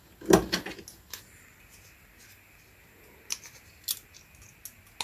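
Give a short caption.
Hardened steel bars of a file guide being handled and fitted together by hand.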